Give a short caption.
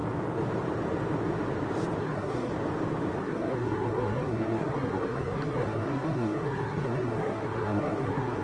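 Steady road and engine noise of a car driving at speed, heard from inside the cabin, unchanging throughout.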